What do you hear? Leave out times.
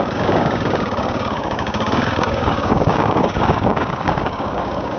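KTM enduro bike's single-cylinder four-stroke engine running under load while ridden over rough, bushy ground, the revs surging and dropping again and again.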